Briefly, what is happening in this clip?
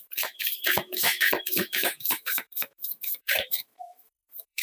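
A deck of tarot cards being shuffled by hand.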